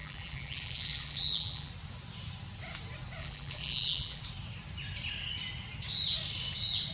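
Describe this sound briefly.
Birds chirping and calling, many short high notes repeated all through, over a steady high-pitched insect drone and a constant low rumble.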